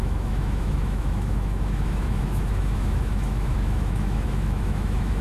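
Vehicle's engine and tyre noise heard from inside the cab while cruising at a steady speed: a steady low drone.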